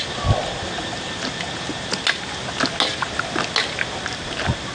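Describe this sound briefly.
Wood fire in a small stove crackling under a wok of simmering pork lung and offal: sharp, irregular pops over a steady hiss.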